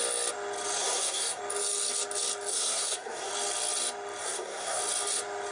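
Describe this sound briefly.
A few sharp clicks as a wooden blank is fitted into a lathe chuck.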